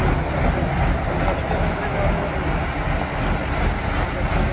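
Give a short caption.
Diesel engine of an ACE AF100D 10-ton forklift running steadily as the loaded forklift drives off carrying a large crate.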